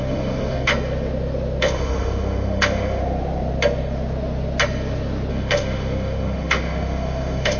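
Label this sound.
ticking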